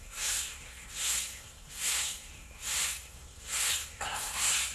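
A rhythmic hissing that swells and fades a little more than once a second, in an even beat, with a faint short pitched sound about four seconds in.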